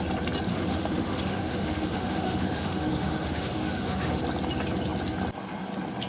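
Thin, watery mutton curry gravy simmering in a steel pan, a steady bubbling hiss of liquid; it drops a little quieter near the end.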